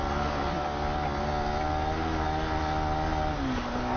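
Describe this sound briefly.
Single-cylinder motorcycle engine running hard at steady revs.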